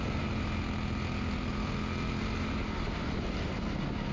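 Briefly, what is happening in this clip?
Quarter midget race car's single-cylinder engine running at a near-steady pitch, heard from onboard the car.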